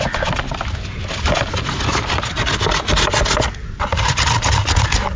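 Rapid, irregular rubbing and scraping strokes, with a brief pause about three and a half seconds in.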